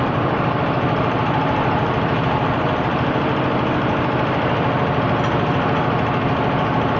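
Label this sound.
engine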